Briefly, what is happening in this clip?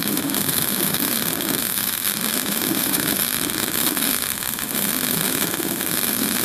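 Electra Beckum MIG welder humming at idle.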